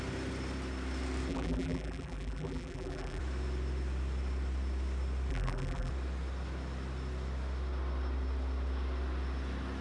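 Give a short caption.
A ferry's engines running with a steady deep drone.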